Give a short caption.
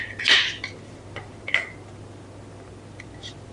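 Hand-held plastic pipe cutter clicking as it is set on polybutylene push-fit pipe and squeezed.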